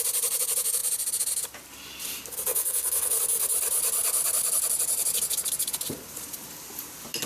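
H graphite pencil hatching on drawing paper: rapid, scratchy back-and-forth strokes, a short pause about one and a half seconds in, then more strokes that fade out, with a couple of light clicks near the end. The pencil is hard, so the strokes are thin.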